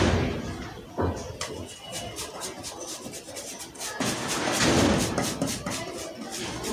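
Close rustling and bumping handling noise: a short surge right at the start and a louder one about four and a half seconds in, with faint light clicks in between.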